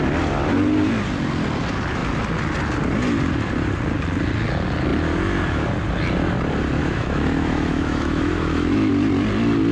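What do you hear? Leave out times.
Motocross dirt bike engine racing, revving up and falling back again and again as the throttle is worked.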